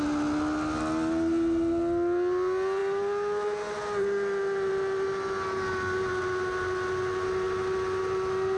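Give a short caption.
Yamaha R6's 600 cc inline-four engine heard onboard at racing speed over wind noise.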